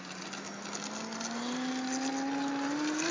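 Electric motor and propeller of an FMS Cessna 182 RC model plane whining. The pitch is steady, then rises smoothly from about halfway through and steps up again near the end as it gets louder, with the throttle opening for the takeoff run.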